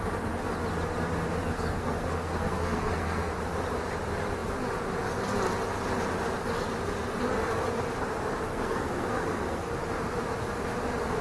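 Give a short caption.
Honey bees of an opened, queenless hive buzzing in a steady, continuous hum around the exposed frames.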